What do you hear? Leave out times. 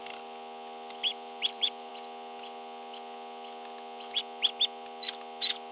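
Newly hatched ducklings peeping in short, high chirps.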